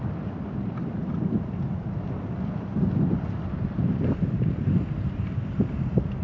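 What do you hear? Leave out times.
Wind buffeting the microphone while cycling, over a steady rumble of road and tyre noise, with a few sharp clicks and rattles.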